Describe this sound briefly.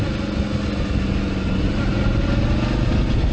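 Suzuki DL650 V-Strom's 645 cc V-twin engine running under way, its pitch rising and falling several times as the bike accelerates and eases off.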